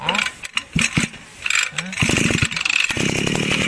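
Recoil starter pulled on an Echo 250 two-stroke brush cutter, the engine turning over in a rapid even pulsing, twice from about two seconds in, against very strong compression.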